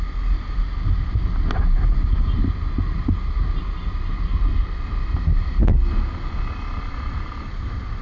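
Wind buffeting the microphone of a motorcycle-mounted camera while riding, over the motorcycle's engine noise. Two sharp knocks, about one and a half seconds in and about five and a half seconds in, the later one the loudest.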